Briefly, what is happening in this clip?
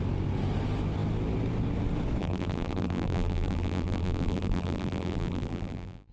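Ducati Diavel V4's V4 engine on the move, with wind rush and the revs rising and falling.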